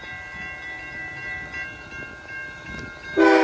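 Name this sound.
train horn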